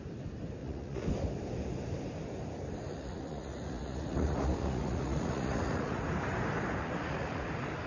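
Ocean surf breaking and washing up the beach, with wind buffeting the microphone. Louder surges come about a second in and again about halfway through.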